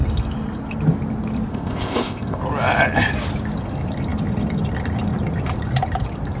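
Used engine oil trickling in a thin stream from the 2003 Chevy Cavalier's oil-pan drain hole and dripping into a drain pan during an oil change. A faint voice is heard briefly about two and a half seconds in.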